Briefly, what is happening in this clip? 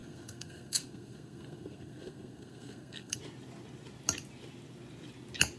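Someone chewing a bacon, egg and cheese omelette.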